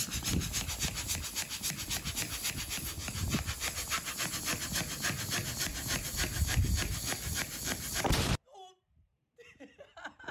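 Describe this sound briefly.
Small plastic hand balloon pump being worked fast to inflate a balloon.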